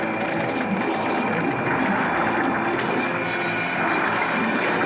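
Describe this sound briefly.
A steady, dense drone from a horror film's soundtrack.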